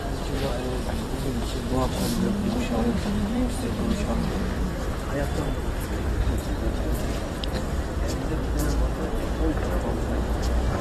Der Bus. Große Bergstraße. 31.10.2009 - Große Bergstraße/Möbelhaus Moorfleet
Gemüseladen-Kräuter Kühne 21
31 October 2009, ~16:00